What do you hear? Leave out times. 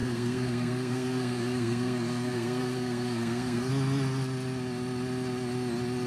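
CY50 mini power tiller's small petrol engine running at working speed while its rotary tines churn the soil.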